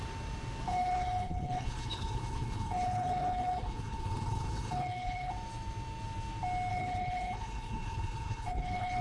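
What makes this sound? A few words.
crossing alarm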